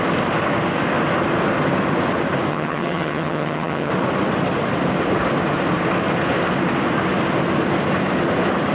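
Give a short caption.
Komatsu PC350 hydraulic excavator's diesel engine running steadily under load while it digs and swings broken rock, a constant drone with no distinct impacts standing out.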